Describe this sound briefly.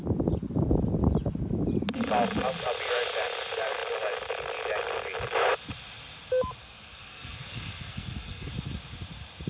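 Received voice transmission coming through the TYT TH-8600 transceiver's speaker, mixed with static so that no words come through clearly.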